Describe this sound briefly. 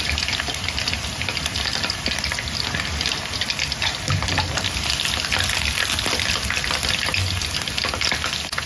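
Chicken wings deep-frying in oil in a steel wok on full heat, a steady crackling sizzle with scattered sharper pops.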